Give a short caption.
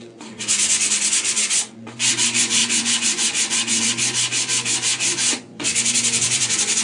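Sandpaper rubbed by hand back and forth over decoupage paper on a painted wooden drawer front, distressing the paper so its pattern fades and looks aged.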